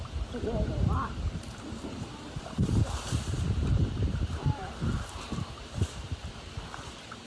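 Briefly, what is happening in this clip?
Rubber boots wading through shallow lake water.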